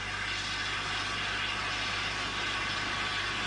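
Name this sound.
steam locomotive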